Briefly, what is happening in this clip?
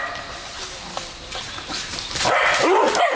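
Dogs barking and yipping in play: spaced single barks.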